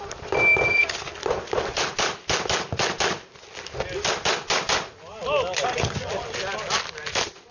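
A shot timer beeps once, half a second long, then a semi-automatic pistol fires rapid strings of shots, about four a second, with a short break and a few slower shots near the end.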